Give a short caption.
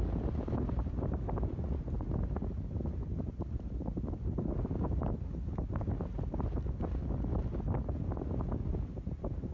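Gusty wind buffeting a cell phone's microphone.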